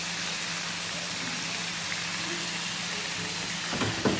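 Shrimp frying in a pan, a steady sizzle. A couple of short knocks come about four seconds in.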